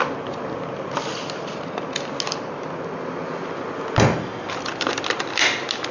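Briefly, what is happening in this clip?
Kitchen food preparation: scattered knocks and clinks of utensils and dishes, with short spells of liquid pouring and splashing.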